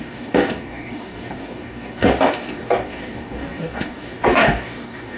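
Spice bottles being put away on a kitchen cabinet shelf, knocking against the shelf and each other: a handful of separate clunks, a couple of them in quick pairs.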